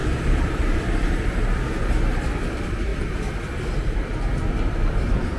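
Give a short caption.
City street noise with the steady low engine rumble of a tourist road train driving past close by.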